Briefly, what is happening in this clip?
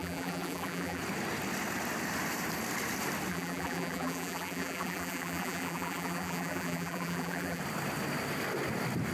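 Small sea waves washing and lapping over shore rocks.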